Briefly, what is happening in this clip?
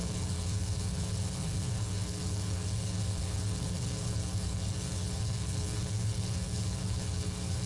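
Steady electrical mains hum with a stack of evenly spaced overtones, unchanging throughout.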